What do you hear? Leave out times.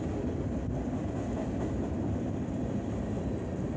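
Freight cars of a CN freight train rolling steadily past, a continuous noise of steel wheels running on the rails.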